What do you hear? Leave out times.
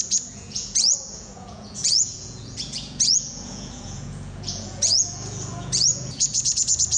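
Purple sunbird calling.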